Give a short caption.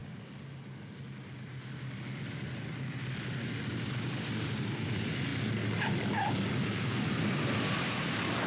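Four-engine propeller airliner landing.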